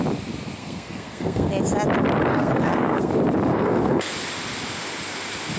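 Strong gusty wind buffeting a phone's microphone, a loud rumbling rush that eases briefly about half a second in, surges again, then drops off suddenly about three and a half seconds in to a steadier, lower rush.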